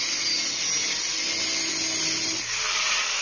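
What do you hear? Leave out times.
Angle grinder with a thin cutting disc slicing through the car's sheet-steel rear panel, a harsh hiss over the motor's hum.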